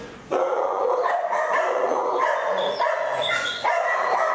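Several dogs barking and yipping at once in shelter kennels, their barks overlapping almost without a break.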